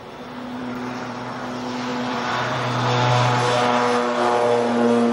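Twin-engine propeller airplane taking off and climbing, its propeller drone growing steadily louder, with the pitch of the drone shifting a few times.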